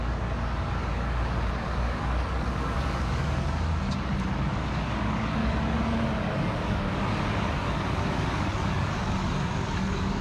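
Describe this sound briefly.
Diesel engines of a heavy lorry and a procession of farm tractors running as they drive past.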